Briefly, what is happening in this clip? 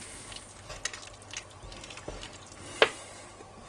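Wooden spatula and metal spoon stirring a thick stew in a cast-iron Dutch oven, with scattered clinks and scrapes against the pot.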